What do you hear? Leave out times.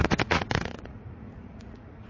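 Steady hum of city traffic from the street far below.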